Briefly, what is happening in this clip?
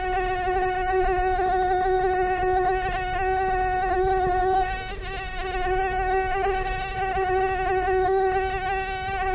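Mosquito buzzing.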